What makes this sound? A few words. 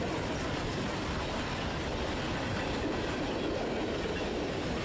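freight train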